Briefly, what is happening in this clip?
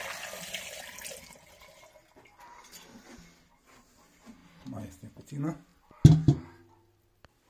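Red wine mixed with bentonite poured from a metal bucket through a funnel into a glass demijohn of wine. The liquid pours in stretches.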